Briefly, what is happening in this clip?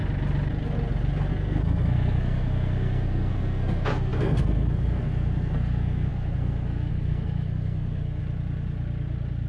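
Yanmar F235 compact tractor's diesel engine running steadily as it pulls the trailer away, slowly growing fainter as it drives off.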